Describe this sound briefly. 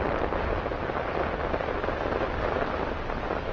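Heavy rain falling steadily on wet pavement, with a low rumble underneath that comes and goes.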